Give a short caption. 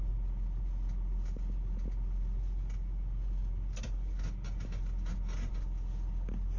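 Diesel tractor engine running steadily with a constant low rumble.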